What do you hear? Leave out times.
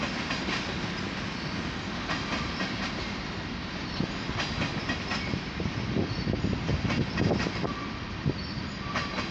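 Freight train's covered hopper cars rolling past with a steady rumble, steel wheels clacking over rail joints in repeated clusters.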